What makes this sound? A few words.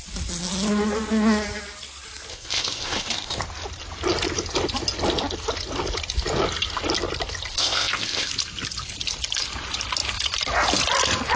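water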